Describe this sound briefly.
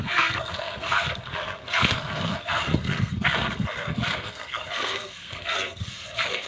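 Hand-milking a cow into a steel bucket.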